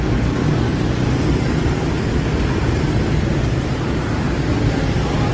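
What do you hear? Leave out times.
Steady street traffic noise, mostly a low, even sound of vehicle engines and tyres.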